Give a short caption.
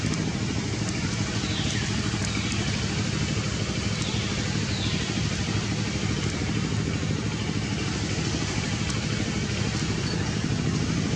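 Steady low engine hum, like a motor running at a distance, with faint short high chirps heard in pairs a few times.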